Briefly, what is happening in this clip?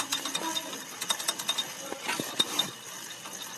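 An old Honda Supra's single-cylinder four-stroke engine, with its cylinder head off, being turned over so the oil pump pushes oil up the passage to the head. It gives irregular mechanical clicks and clatter from the moving gears.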